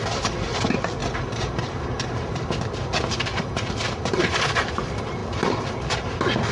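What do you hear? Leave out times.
Tennis rally on a clay court.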